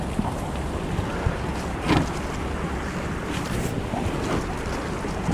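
Wind buffeting the microphone as a steady low rumble, with a few brief rustles of leafy bush branches being hooked and pulled with a pole.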